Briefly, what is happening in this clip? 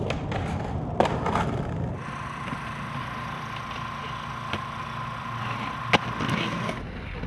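Skateboard wheels rolling on concrete, broken by several sharp clacks of the board popping and landing.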